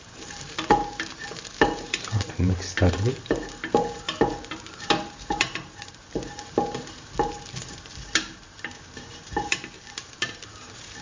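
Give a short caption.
Chopped shallots and onion with fennel seeds frying in hot oil in a stainless steel pan, with a spatula scraping and clicking against the metal as they are stirred.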